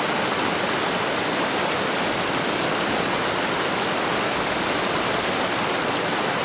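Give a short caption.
A shallow, rocky stream flowing steadily over stones, a constant even hiss of running water.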